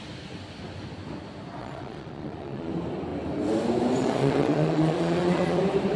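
Metro train pulling out of the platform: its traction motors whine, rising in pitch as it gathers speed, and the train grows louder from about two and a half seconds in.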